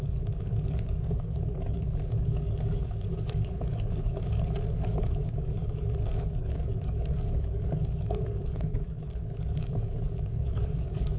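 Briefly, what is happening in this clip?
Gravel bike rolling down a gravel road: a steady low rumble of tyres on gravel and wind on the GoPro microphone.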